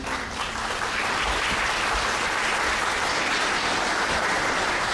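Concert audience applauding, the clapping building up over the first second or so and staying strong.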